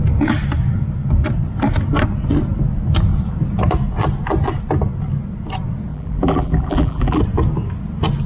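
Cam lock fittings in a flat-pack desk panel being turned tight with a small metal hex key: irregular sharp metal clicks and ticks, at times several a second, with short pauses as the key moves between fittings.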